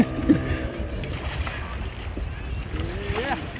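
Wind rumbling on the microphone over open sea, with a faint steady hum and a couple of brief, distant voice fragments.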